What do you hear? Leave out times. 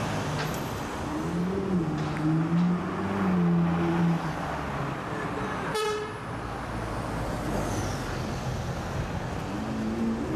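Lamborghini Huracán STO's V10 revving as it pulls away through traffic, its pitch rising and falling several times.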